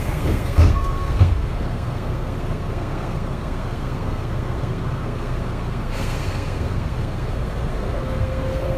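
Inside a Tobu 9050 series electric train standing at a station: a steady low rumble, two thuds about half a second in and a short hiss of air about five and a half seconds in. Near the end the Toyo GTO-VVVF inverter starts its rising whine as the train pulls away.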